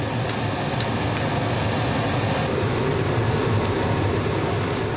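Electric blower fan running steadily, forcing air into the firebox under an anchovy-boiling cauldron: an even rushing noise that grows a little louder partway through.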